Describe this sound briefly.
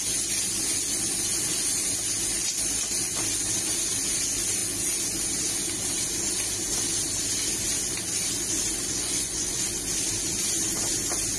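Spiral pasta and pesto sizzling in a hot cast iron skillet: a steady frying hiss over a low, even hum, with a few faint clicks as a spatula stirs the pan.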